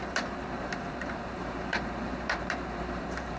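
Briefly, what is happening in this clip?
Sharp, isolated plastic clicks at irregular intervals, about ten in all, as the back cover of a Samsung Galaxy Tab A is pressed on and its clips snap into place.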